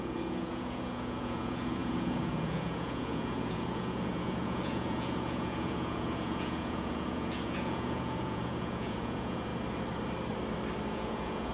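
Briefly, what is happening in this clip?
A steady low mechanical hum with a few held tones that shift now and then, and scattered faint clicks.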